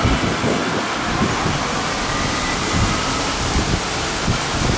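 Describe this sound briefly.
ÖBB Cityjet class 4746 (Siemens Desiro ML) electric train pulling away.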